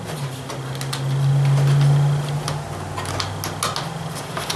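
Light, irregular clicks and taps of hand tools and metal parts as the negative cable is fastened to the mower's battery terminal, over a steady low hum.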